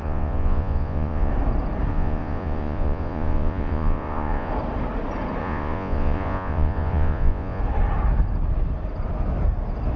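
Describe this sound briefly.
Twin-engine widebody jet airliner taking off and climbing out: steady loud jet engine noise.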